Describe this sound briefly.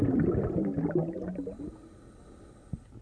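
Scuba diver breathing through a regulator.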